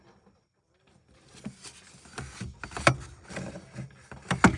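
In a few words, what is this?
lug wrench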